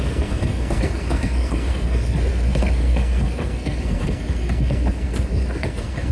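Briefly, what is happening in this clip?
Train of passenger coaches rolling past close by, with a steady low rumble and wheels clicking over the rail joints.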